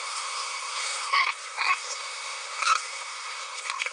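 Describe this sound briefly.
Fast-forwarded audio from the soldering work, with no low sounds at all: short clusters of high, chipmunk-like squeaky chirps over a steady high whine.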